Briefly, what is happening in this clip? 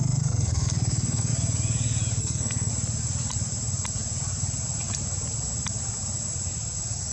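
Insects droning in one steady high tone over a low background hum.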